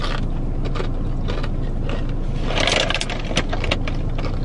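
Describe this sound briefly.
Close-up eating sounds: chewing and scattered light clicks of a plastic fork in a takeout bowl.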